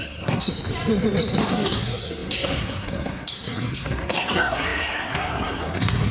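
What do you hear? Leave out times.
A basketball bouncing repeatedly on a wooden gym floor, with players' shouts and calls echoing around a large gymnasium.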